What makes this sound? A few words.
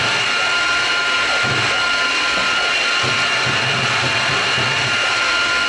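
milling machine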